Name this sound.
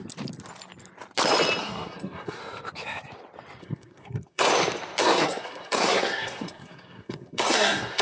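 handgun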